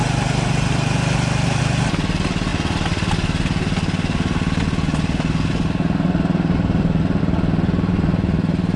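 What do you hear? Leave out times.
Small engine of a ride-on miniature railway locomotive running steadily as the train carries its passengers along.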